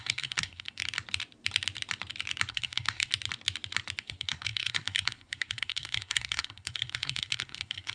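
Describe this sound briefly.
Continuous typing on a custom 60% mechanical keyboard, a TGR x Singa HK Unikorn with an aluminium half plate in an O-ring tray mount, fitted with lubed Cherry Ultraglide Black linear switches and GMK keycaps: a dense, steady run of keystroke clacks.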